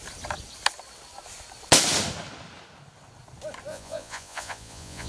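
A single loud explosive bang about one and a half seconds in, dying away over about a second: a blast set off to drive wild elephants away. Smaller clicks and rustles around it.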